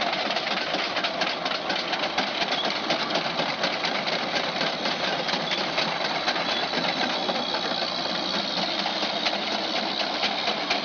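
Renault FT light tank moving slowly on its modern hydraulic drive: a steady mechanical running sound under a dense, rapid clatter from the steel tracks and running gear as it passes close by.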